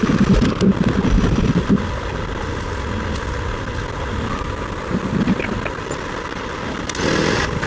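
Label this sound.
truck engine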